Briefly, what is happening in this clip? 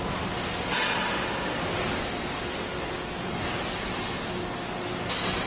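Steady hum and running noise of factory-floor machinery, with a few sharp metallic clanks.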